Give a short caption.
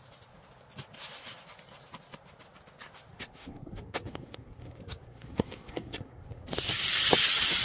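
Thick cuts of meat sizzling loudly in hot oil in a cast iron skillet.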